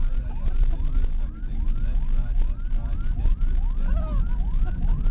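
Police car siren sounding in quick repeated rising sweeps, about two or three a second, over the steady low rumble of the car's engine and tyres on a rough road, heard from inside the following car.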